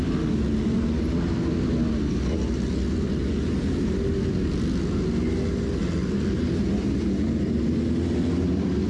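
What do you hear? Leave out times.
Sport-bike engines of a group ride heard from aboard one of the motorcycles, running steadily.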